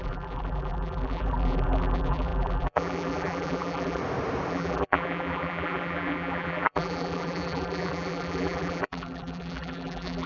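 Tyre pyrolysis plant running, heard in four short cuts each broken off by a brief gap: a steady machinery drone with water splashing in the cooling tower, then oil running through a sight glass, and oil pouring from an outlet pipe into a bucket near the end.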